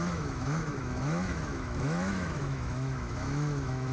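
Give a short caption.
Snowmobile engine revving up and down over and over as the throttle is worked through deep powder.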